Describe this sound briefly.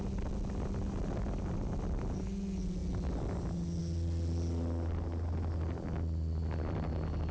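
A hexacopter's six electric motors and propellers running at full throttle, heard from the camera mounted on the craft: a loud, steady buzzing drone over a rushing hiss. The pitch shifts a few times as the throttle changes.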